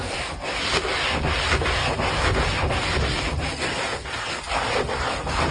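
A sudsy sponge scrubbing a soapy sink basin, rubbing back and forth in quick, uneven strokes, about two a second.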